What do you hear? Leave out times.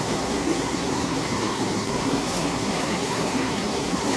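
Steady rushing of fast river water tumbling over rocks in whitewater rapids.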